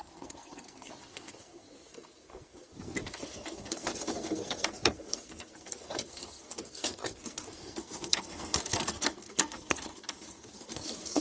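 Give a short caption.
Domestic pigeons cooing and flapping their wings inside a wooden loft, with many sharp knocks and wing claps as the birds are put in.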